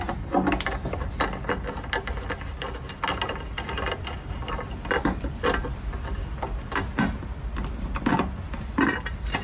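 Scattered small clicks and taps from handling a molded plastic thermostat access cover on an electric water heater tank as its Phillips screws come out and the cover is pried off. A few sharper snaps come about five, five and a half and seven seconds in.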